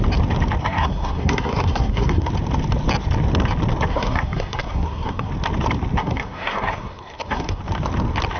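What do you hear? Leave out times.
Mountain bike ridden along a dirt trail: heavy rumble of tyres and wind with many clicks and rattles from the bike over the rough ground.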